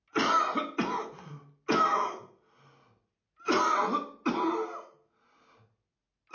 Sound effects > Human sounds and actions
Wheezy cough recorded with a Zoom H5studio.
cold, Zoom-H5s